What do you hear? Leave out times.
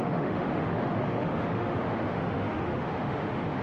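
Falcon 9 rocket's nine Merlin engines at full thrust just after liftoff: a steady, dense wash of exhaust noise that fades a little as the rocket climbs.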